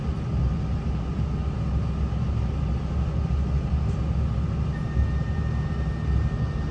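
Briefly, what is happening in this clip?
Steady low rumble of an NI Railways Class 3000 (CAF C3K) diesel multiple unit.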